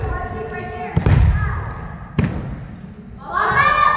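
A volleyball bounced twice on a hardwood gym floor, about a second apart, each with a ringing echo, while girls' voices call out; the voices swell into louder shouting near the end as the serve goes up.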